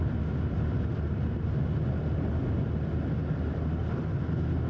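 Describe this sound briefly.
Old Malaxa diesel railcar running at speed: a steady diesel engine note, heard from an open side window over a constant rush of air and track noise.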